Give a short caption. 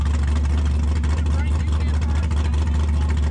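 Chevrolet Camaro drag car's engine idling loudly at the starting line with a steady deep rumble.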